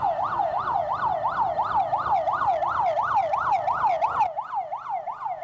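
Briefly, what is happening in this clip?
Emergency-vehicle siren responding to a building fire: it first holds a steady high note.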